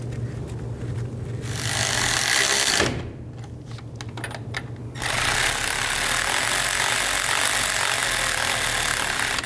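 Power ratchet running the front brake caliper bolts down: a short burst about one and a half seconds in, a pause with light clicks, then a longer steady run to the end.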